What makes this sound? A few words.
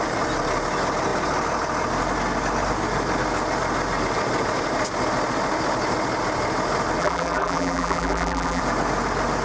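tractor engine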